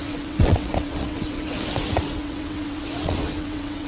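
A steady low hum, with a dull thump about half a second in and a few fainter knocks later.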